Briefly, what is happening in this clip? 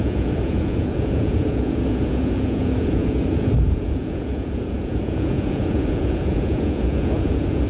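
Steady jet engine hum and cabin noise heard from inside a KLM Cityhopper Embraer regional jet as it taxis.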